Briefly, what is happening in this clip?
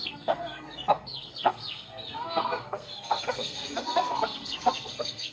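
Chicks peeping over and over in short, high chirps that each slide down in pitch.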